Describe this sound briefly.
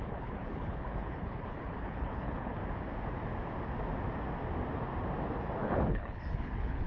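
Wind rushing over a GoPro's microphone during a tandem paraglider flight.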